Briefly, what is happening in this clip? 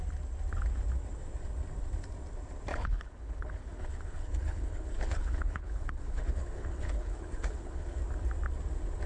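Wind buffeting the mic of a camera on a moving electric kick scooter, a steady low rumble mixed with road noise, with scattered small clicks and rattles.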